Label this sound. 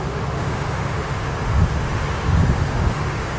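wind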